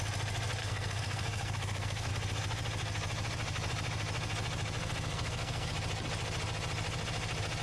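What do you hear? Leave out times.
BMW R100GS air-cooled boxer twin running steadily while its carburettors are tuned and balanced against a vacuum gauge.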